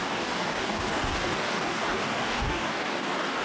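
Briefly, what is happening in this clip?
Fast-flowing rocky upland stream rushing and splashing over stones and small cascades, a steady close rush of water.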